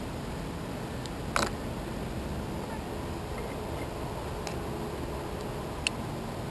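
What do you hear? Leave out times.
American goldfinches feeding at a clear plastic window feeder: a few short, sharp clicks of bills and seeds against the plastic.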